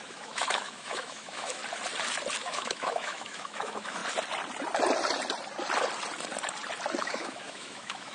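Pond water splashing, trickling and sloshing irregularly as a large wet fishing net is gathered and hauled through shallow water by people wading.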